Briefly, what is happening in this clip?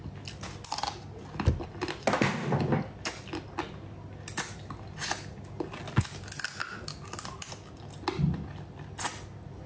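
Close-miked eating sounds: crab claw shell cracking and crunching in the mouth, with chewing and lip smacks as a run of irregular sharp clicks.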